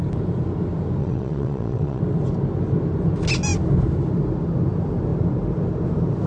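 Steady low road and engine rumble of a car in motion, heard from inside the cabin, with one brief high-pitched squeak about three and a half seconds in.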